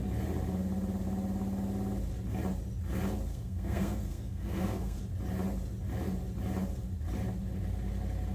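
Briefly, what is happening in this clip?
1970 Chevelle's engine running just after a cold start, inside a closed garage.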